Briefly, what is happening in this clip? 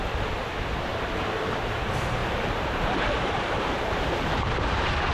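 Surf washing onto the beach, with wind buffeting the microphone in a steady low rumble.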